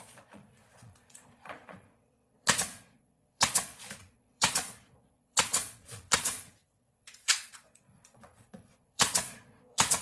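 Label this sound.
nail gun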